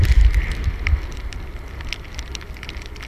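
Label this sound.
wind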